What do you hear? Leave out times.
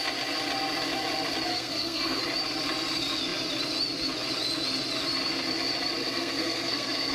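A 10-inch benchtop bandsaw, slowed with a speed-reduction pulley kit and running a metal-cutting blade, cutting through 1x3 hollow box tubing with .063 wall.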